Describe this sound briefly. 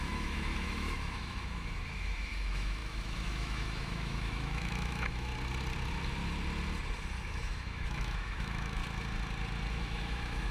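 Go-kart engine heard from on board, running under load as the kart laps. Its pitch rises on the straights and falls back for the corners, several times over.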